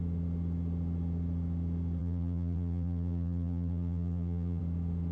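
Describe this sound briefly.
Steady drone of a turboprop airliner's propellers and engines at cruise, heard inside the passenger cabin: a constant deep hum with a few low tones stacked over a rush of airflow noise, unchanging throughout.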